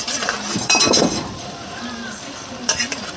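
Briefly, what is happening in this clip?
Metal spatula stirring and scraping squash and greens in a stainless steel pan, with food sizzling underneath. There are several clattery scrapes.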